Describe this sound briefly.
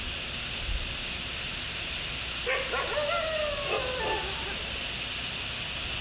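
Wolves howling in two bouts.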